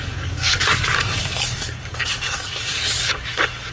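Soft rustles of the vintage paper pages of a handmade junk journal being turned and handled, the loudest about a second in, over a faint steady low hum.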